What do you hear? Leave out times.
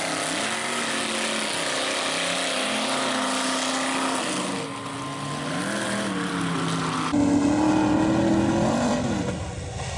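Engine of a stretched square-body Chevy mega mud truck revving up and down over and over as the truck churns through deep mud, under a steady rushing hiss.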